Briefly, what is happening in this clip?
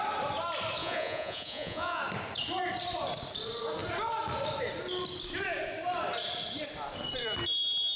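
Indoor basketball game sounds: a basketball bouncing on a hardwood gym floor, sneakers squeaking and players calling out indistinctly.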